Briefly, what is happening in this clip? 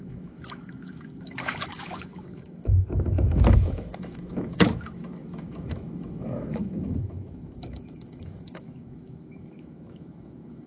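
A hooked largemouth bass splashing at the surface on the line beside a plastic fishing kayak, with several separate splashes and knocks.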